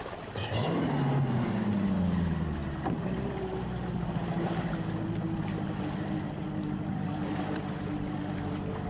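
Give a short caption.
Outboard motor of a bass boat running across choppy water, with wind and splashing spray.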